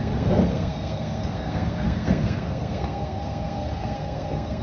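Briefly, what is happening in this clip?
Inside a Kawasaki C151 metro train car as it pulls away from the station: steady low rumble of the running gear with a faint steady hum.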